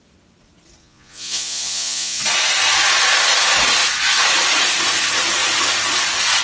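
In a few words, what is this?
water faucet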